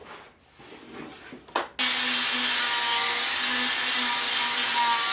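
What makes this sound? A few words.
sander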